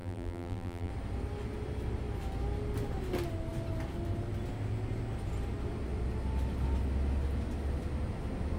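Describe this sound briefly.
Scania OmniLink city bus heard from the driver's seat as it pulls away and drives: a steady deep rumble from the engine and road, with whining tones from the drivetrain that rise and fall as the bus speeds up and slows. A couple of sharp clicks come through.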